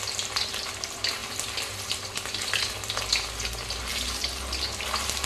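Cornflour-coated paneer cubes sizzling and crackling in hot oil in a steel kadhai, with a metal spatula scraping and turning the pieces.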